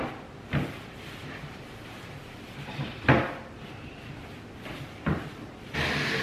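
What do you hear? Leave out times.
Knocks from a small wooden dresser being handled, drawer and wooden body bumping: four sharp knocks.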